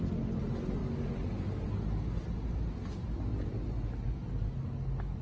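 Steady low outdoor rumble with a few faint ticks over it.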